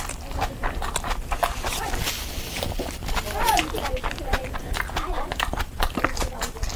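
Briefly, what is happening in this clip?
Close-up eating sounds: wet chewing and lip smacking of chicken curry and rice, a dense run of short, irregular clicks.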